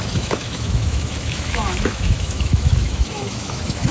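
Soapy water being emptied out of a shop vac's canister, with a few light knocks.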